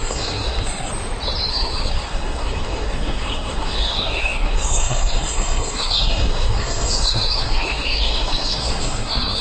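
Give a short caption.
Small birds chirping in short, scattered calls over a steady hiss.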